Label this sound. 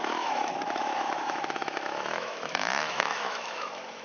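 motorcycle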